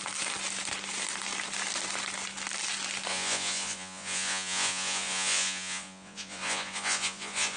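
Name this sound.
plastic packaging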